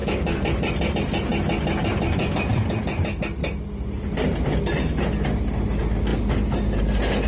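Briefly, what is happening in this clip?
Hitachi ZX470 excavator's hydraulic breaker hammering rock in a fast, steady stream of blows, over diesel excavator engines running.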